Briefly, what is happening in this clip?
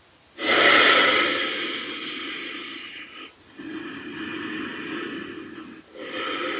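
A woman breathing deeply and audibly after a hard set of core exercises: four long breaths.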